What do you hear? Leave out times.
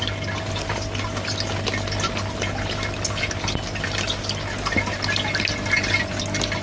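Water dripping and trickling in a small homemade 3D-printed water feature, faint.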